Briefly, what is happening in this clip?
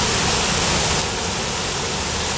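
Steady rushing roar of water pouring over Brooks Falls, spread evenly from low to high.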